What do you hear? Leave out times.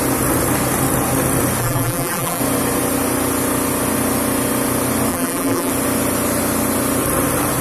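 Engine of an articulating boom lift (manlift) running steadily while the boom raises and positions its basket.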